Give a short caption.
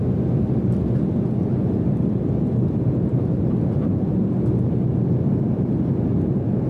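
Steady cabin noise of an Embraer E190 in its climb: the two GE CF34-10E turbofans and the airflow over the fuselage, an even, low rumble.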